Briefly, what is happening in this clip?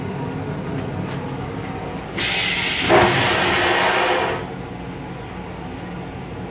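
Vacuum toilet of an M8 railcar flushing: a sharp click.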